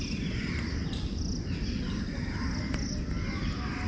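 Insects, likely crickets, chirping outdoors in short, high, buzzy bursts about every second and a half, over a steady low rumble.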